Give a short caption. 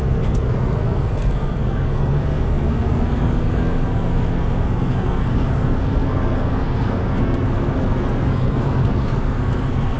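2006 VW Golf Mk5's 2.0 TDI Pumpe-Düse four-cylinder turbodiesel running on track, with steady road and tyre noise. The engine note rises and falls in pitch a few times as the revs change.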